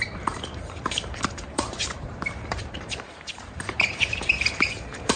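Tennis rally on a hard court: sharp pops of rackets striking the ball and the ball bouncing, several times, the loudest about one and a half seconds in. Short squeaks and scuffs of tennis shoes on the court come as the player runs, about two thirds of the way through.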